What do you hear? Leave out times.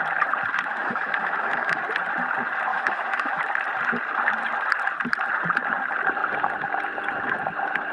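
Underwater sound picked up by a submerged camera.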